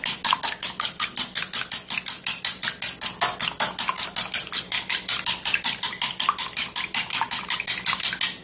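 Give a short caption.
Chopsticks beating raw eggs in a bowl: a fast, steady rhythm of clicks as the sticks strike the bowl.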